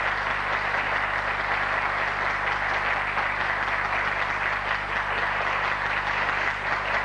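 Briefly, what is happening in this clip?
Audience applauding steadily: a dense, even clapping from a full hall that holds at one level throughout.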